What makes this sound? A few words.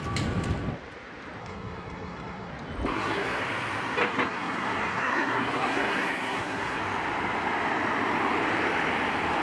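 traffic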